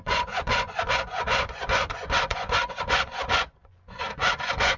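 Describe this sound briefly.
Hand fretsaw cutting thin brass sheet along a paper template, in quick, even back-and-forth strokes.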